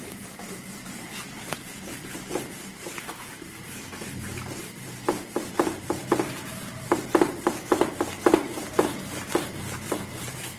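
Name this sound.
whiteboard eraser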